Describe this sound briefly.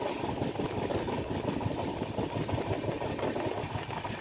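Chozhan Express passenger train running, heard from on board: a steady rumble and rattle of the carriage's wheels on the rails.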